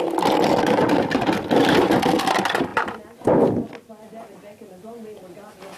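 A cardboard toy box being handled and opened: a rustling, rattling clatter of packaging for about three seconds, then one short loud burst. Faint voices follow near the end.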